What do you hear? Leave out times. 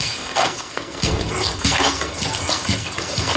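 Lister stationary diesel engine being turned over by hand with its starting handle.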